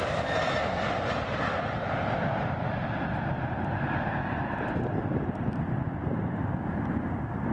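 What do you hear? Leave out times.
Boeing 747-400 freighter's four jet engines at takeoff thrust as the aircraft lifts off and climbs away.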